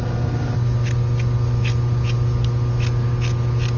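Needle and thread being drawn through the plush fabric of a costume character head in hand sewing: a run of short, soft rasps, about two or three a second, from about a second in. Underneath is a loud, steady low hum.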